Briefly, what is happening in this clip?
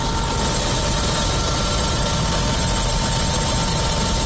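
Helicopter turbine and rotor running, heard from inside the cabin while on the ground.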